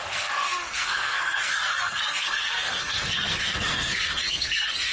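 A large flock of mealy parrots squawking over one another in a dense, unbroken chorus of overlapping calls.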